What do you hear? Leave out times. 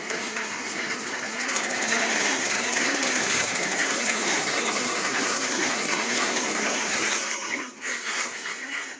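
Small Honda petrol engine on a cement mixer being started.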